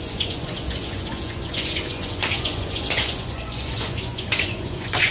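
Water dripping and splashing onto wet paving, a steady patter of irregular drops.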